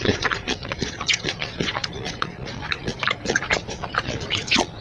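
Chewing fresh coconut meat close to the microphone: irregular crunches and mouth clicks, several a second.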